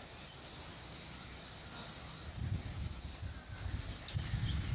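Insects chirring in a steady high-pitched drone, with low gusts of wind rumbling on the microphone that grow stronger near the end.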